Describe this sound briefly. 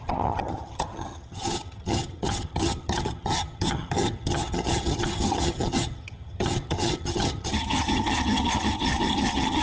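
A small stiff hand brush scrubbing flaking rust off an old iron drawing compass in rapid back-and-forth strokes.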